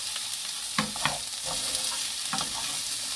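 Sliced cucumber sizzling in a nonstick frying pan just taken off the heat, tossed with two wooden spatulas that knock and scrape against the pan a few times over a steady hiss.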